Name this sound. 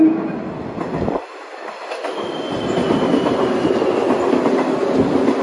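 train horn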